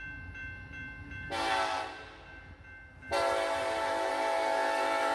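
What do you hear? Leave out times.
Freight locomotive air horn blowing for a grade crossing over the low rumble of the approaching train.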